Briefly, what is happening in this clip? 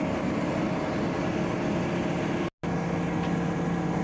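Truck-mounted mobile crane's engine running steadily and loud, heard close to the machine.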